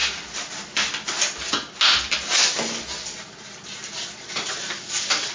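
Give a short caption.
Scratchy, rustling handling noise from hands working a foam insulation board and wrapping tape around its edge.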